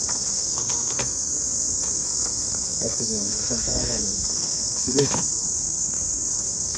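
A steady high-pitched insect chorus, typical of crickets, running without a break. Brief faint voices come in about three seconds in and again about five seconds in.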